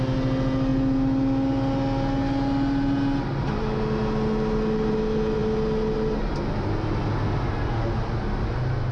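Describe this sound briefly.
Mazda RX2's 13B peripheral-port rotary engine racing at full throttle, heard from inside the cabin. Its note climbs in pitch through each gear and drops sharply at the upshifts.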